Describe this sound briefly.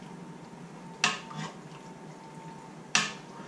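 Metal ladle clinking against the side of a metal pot while pan juices are spooned over a roast: three short clinks.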